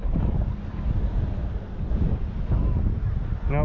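Wind buffeting the microphone: a steady low rumble, with a haze of ocean noise beneath it.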